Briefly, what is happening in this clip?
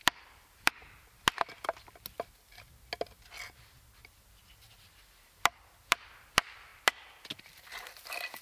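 Hatchet splitting short rounds of firewood on a stump chopping block: irregular sharp knocks of the steel biting into wood.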